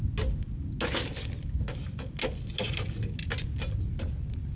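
Steel tongs clinking and knocking among charcoal briquettes in a stainless-steel fire pit as the coals are pushed into place, a string of irregular sharp clicks, the loudest two a little after halfway, over a low steady rumble.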